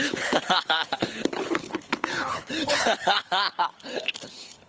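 Young men's voices shouting and exclaiming without clear words, two loud bursts with big swings in pitch, about a second in and again around three to four seconds.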